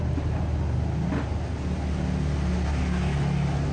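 Steady low engine rumble with a held hum, its pitch shifting slightly in the second half, and one faint click about one and a half seconds in.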